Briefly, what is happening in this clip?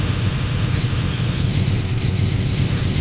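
Loud, steady electrical hum with a constant hiss over it, unchanging throughout.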